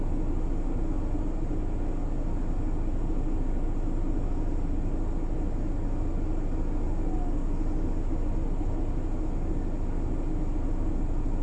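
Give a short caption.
Interior of a city route bus running: a steady engine and drive rumble heard from inside the cabin.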